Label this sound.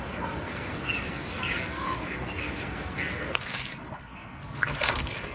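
wading water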